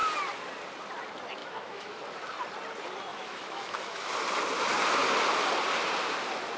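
Ocean surf washing in at the shoreline, with a wave swelling and breaking about four and a half seconds in. A brief high call sounds near the start.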